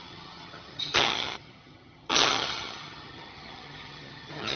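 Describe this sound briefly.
Curved sliding doors of cylindrical personnel security booths (airlock-style mantraps) swishing open and shut.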